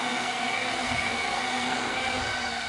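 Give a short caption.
Train running on rails.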